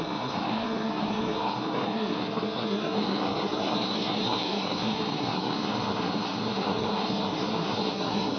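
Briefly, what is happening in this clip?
Indian Railways electric locomotive running with a steady, loud hum and a constant whine over it.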